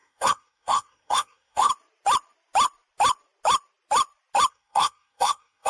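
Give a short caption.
White-breasted waterhen calling.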